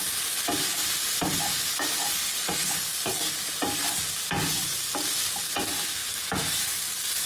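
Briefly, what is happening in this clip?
Chicken, broccoli and carrots sizzling in a nonstick frying pan over low heat while a wooden spoon stirs them.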